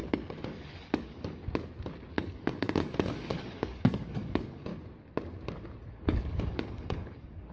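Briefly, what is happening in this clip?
Fireworks display: rapid, overlapping bangs and crackling from bursting shells.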